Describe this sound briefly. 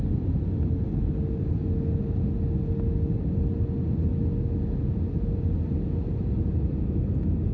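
Airliner cabin noise on the approach to landing: the steady, loud rumble of the engines and airflow.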